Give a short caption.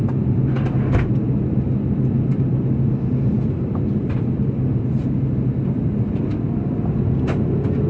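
Steady cabin noise of an Airbus A330-200 in descent: the even drone of airflow and the GE CF6-80E1 engines, with a constant low hum.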